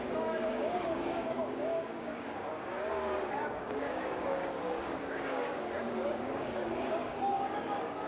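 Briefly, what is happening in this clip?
Several winged sprint cars' V8 engines running hard on the dirt oval. Their overlapping notes rise and fall as the drivers get on and off the throttle through the turns.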